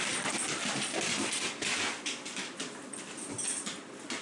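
Dog playing with a fabric toy on a wooden floor: a run of short scuffling, rustling sounds, loudest right at the start, fading after about two seconds to faint scattered clicks.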